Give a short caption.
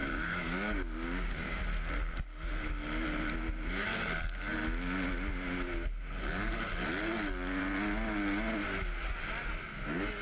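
Motocross bike engine revving up and down over and over as it is ridden hard around a dirt track, heard from an onboard camera on the bike.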